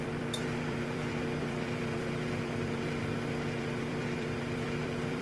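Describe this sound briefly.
Microwave oven running with a steady hum.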